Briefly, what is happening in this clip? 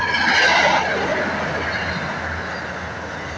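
MBTA commuter rail train passing at speed.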